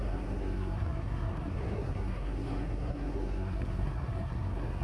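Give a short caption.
Yak-50's nine-cylinder Vedeneyev M-14P radial engine and propeller running steadily in flight, heard from inside the cockpit.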